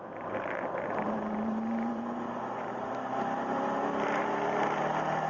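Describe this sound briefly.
A vehicle's engine pulls through the gears on a drive.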